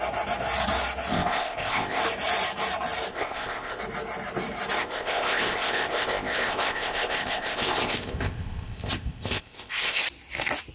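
Fine 1000-grit sandpaper on a flat metal bar rubbed quickly back and forth along the steel blade of a Mauser K98 bayonet, the finishing stage of rust removal. The sanding stops about seven and a half seconds in, and a few sharp knocks and taps follow.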